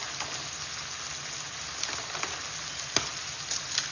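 Raw eggs being cracked on the rim of a bowl: several sharp cracks a second or so apart, the loudest right at the start and about three seconds in, over a steady sizzle of food frying in a pan.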